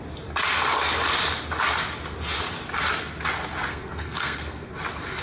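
Small plastic clicks, creaks and rustles of N scale model train cars being handled and set onto the track, in irregular short bursts.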